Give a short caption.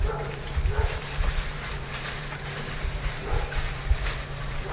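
Chickens, a rooster and hens, clucking now and then in short separate calls as they peck at scattered feed.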